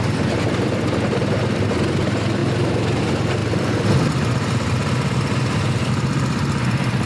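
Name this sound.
go-kart engine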